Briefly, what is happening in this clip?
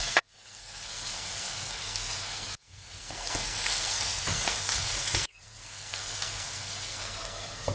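Baby potatoes and onions frying in a nonstick pan, giving a steady sizzle. The sizzle cuts off suddenly and fades back in several times.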